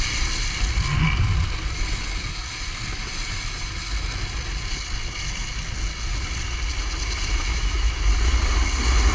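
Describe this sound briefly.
Skis running over groomed snow with wind rushing on the microphone, and a Ski-Doo snowmobile engine running steadily as it tows a line of skiers on a rope.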